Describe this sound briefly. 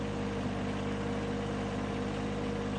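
John Deere tractor's engine running steadily, heard close from the driver's seat, as the front loader bucket pushes snow.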